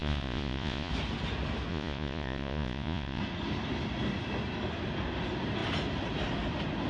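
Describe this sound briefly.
Freight cars rolling past close by: a steady rumble of steel wheels on rail with repeated clicks as the wheels cross rail joints.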